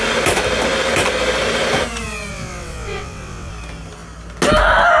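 A small electric motor whirring, with a few sharp clicks, then winding down with a falling pitch. A sudden loud burst comes near the end.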